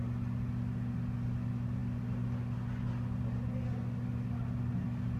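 Microwave oven running with a steady low hum.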